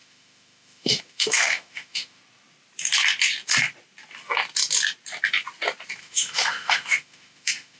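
Foil trading-card booster pack being torn open by hand: the wrapper crinkles and crackles in irregular short bursts, with a couple of brief pauses.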